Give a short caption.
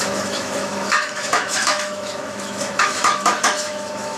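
Electric meat grinder running steadily as beef is fed through and minced, a constant motor hum with a steady whine.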